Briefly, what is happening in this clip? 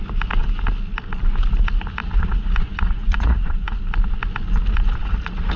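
Mountain bike rolling fast down a dirt and gravel trail: tyres on loose ground, with a steady stream of rattles and clicks from the chain and frame over bumps. Low wind rumble on the camera microphone.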